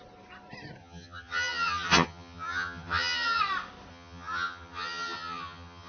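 The aluminium gear case of a vintage Stanley electric drill being worked off its motor housing, the parts squeaking as they slide apart in a series of short rising-and-falling squeals, with one sharp click about one and a half seconds in.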